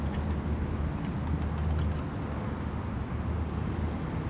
Jincheng Park, Tucheng Dist., New Taipei City - Bamboo forest
Bamboo forest, Traffic Sound
Zoom H4n +Rode NT4
Tucheng District, New Taipei City, Taiwan, December 2011